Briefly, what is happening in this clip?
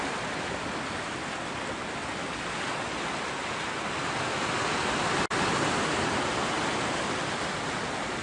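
Sea surf washing on the shore.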